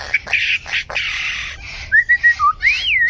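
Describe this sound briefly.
Lyrebird singing: a run of harsh, rasping calls with a sharp click.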